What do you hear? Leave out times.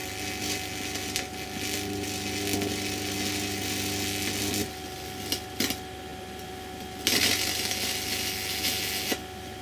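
High-voltage arc on a bug zapper grid fed by a ballasted microwave oven transformer, crackling and hissing as it burns through a plant stalk lying across the wires, with sharp snaps and a steady hum beneath.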